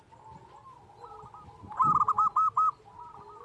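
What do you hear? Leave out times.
Zebra dove (perkutut) cooing.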